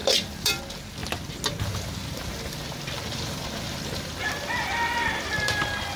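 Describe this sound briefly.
Metal spatula scraping and clacking against a wok as vegetables are stir-fried over sizzling heat, in quick, irregular strokes.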